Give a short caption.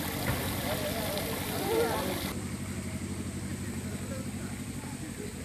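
A steady low engine hum running throughout, with faint voices.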